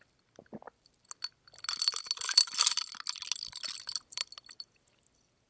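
Iced cherry ade being sucked up through a drinking straw, close to the mouth: a noisy, crackling sip about one and a half seconds in that lasts about two seconds, after a few faint mouth clicks.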